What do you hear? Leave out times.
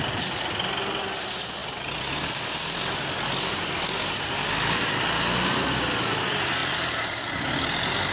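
Universal 650 tractor's four-cylinder diesel engine running hard under heavy load, its pitch wavering up and down as it pulls.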